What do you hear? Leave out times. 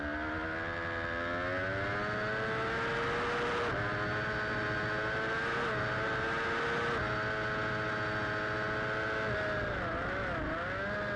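Sport motorcycle engine at full track pace, heard over wind rush, with its note rising and falling as the rider works the throttle.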